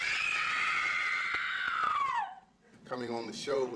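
A woman's long, high-pitched scream, held for about two and a half seconds and sliding down in pitch as it ends, followed by a short pause and then talking.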